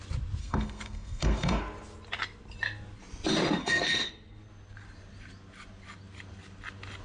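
A brass hose tap and an adjustable wrench being handled on a wooden table as the tap headwork is loosened and pulled out of the body. There are metallic knocks and clinks about a second in, a louder scraping clatter with a brief ring around three and a half seconds, then light ticks of parts being handled, over a steady low hum.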